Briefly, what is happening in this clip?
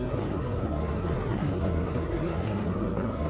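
Aprilia RSV4 V4 engine at speed, heard from the rider's position, its pitch rising and falling with the throttle and dropping at several gear changes. A heavy rush of wind noise sits over it.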